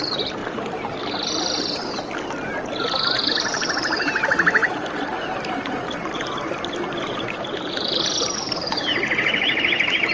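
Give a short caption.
Jungle animals calling over a steady hiss.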